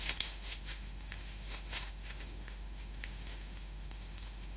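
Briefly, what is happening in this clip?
Clay slime being squeezed and kneaded between the hands, giving sticky crackles and small pops.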